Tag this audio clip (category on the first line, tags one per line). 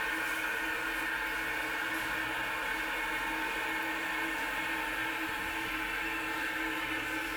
Sound effects > Objects / House appliances
Toilet
Flush
Vibrating